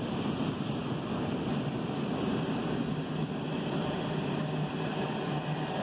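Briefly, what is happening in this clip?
Freight train's boxcars and tank cars rolling steadily past below, steel wheels running on the rails.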